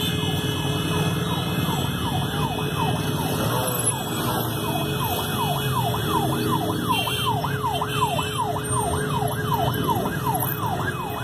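Police vehicle siren sweeping up and down, slower at first and then a fast yelp of about two sweeps a second from about halfway on, over a steady engine rumble.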